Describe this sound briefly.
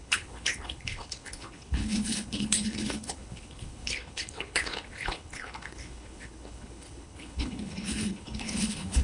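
A cat licking and biting into a wedge of juicy watermelon: irregular wet smacking and crunching clicks.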